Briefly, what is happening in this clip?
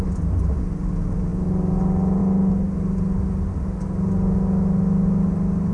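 2016 Shelby Mustang GT350's 5.2-litre flat-plane-crank V8, heard from inside the cabin while cruising slowly on light throttle: a steady low engine drone over road rumble, rising and falling a little with the throttle.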